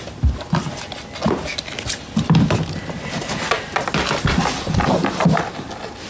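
Hollow knocks of homemade milk-carton stilts stepping on a runner over a wooden floor, followed by a denser run of irregular knocks, thumps and rustling close to the microphone.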